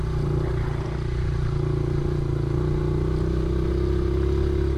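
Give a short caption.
Honda XR70R mini dirt bike's single-cylinder four-stroke engine running under way, its revs rising and falling with the throttle and dropping off briefly a few times.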